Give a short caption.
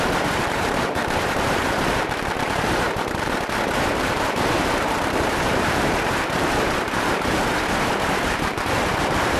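A 100,000-shot string of firecrackers going off in one continuous, dense, rapid crackle.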